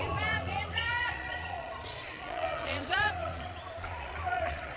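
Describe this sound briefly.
A basketball bouncing on a gym's hardwood floor, with scattered knocks in a quieter lull.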